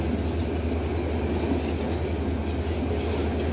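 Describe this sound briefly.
Passenger coaches of a Bangladesh Railway intercity express train rolling past close by: a steady, continuous rumble of wheels on the track.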